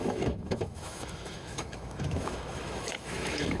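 A few light clicks and knocks with faint rustling from the rear seat and boot trim of a Renault Captur being handled, with two sharper clicks near the start and another about three seconds in.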